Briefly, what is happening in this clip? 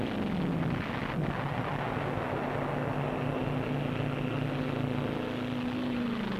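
Propeller warplane engines droning steadily.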